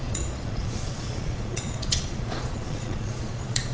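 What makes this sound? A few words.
cutlery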